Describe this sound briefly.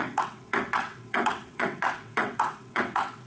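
Table tennis rally.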